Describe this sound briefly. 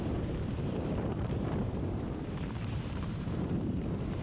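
Loud, steady wind rush buffeting the camera microphone during a tandem skydive freefall.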